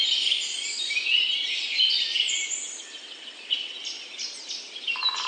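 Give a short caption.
A dense chorus of many birds chirping and trilling.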